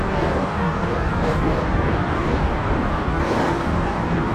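Boat motor running steadily: a low, even rumble with a faint steady hum over it.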